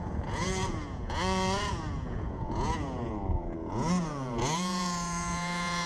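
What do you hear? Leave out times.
Two-stroke 29cc reed-valve gas engine of an HPI Baja RC car being driven, revving up and down in repeated throttle bursts with the pitch rising and falling.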